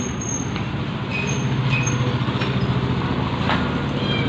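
A motor vehicle engine running with a low, pulsing rumble that grows louder toward the end. A few faint high chirps and a single sharp click about three seconds in sit over it.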